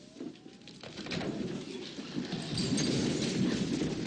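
Thunder-like storm rumble with a rain-like hiss, building from about a second in and loudest near the end; a thin gliding creak sounds in the first second.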